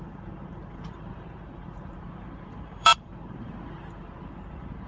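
Escort Passport Max radar detector giving a single short beep about two and a half seconds in, a reminder tone while it holds a K-band alert near 24.17 GHz, over a steady low rumble of traffic.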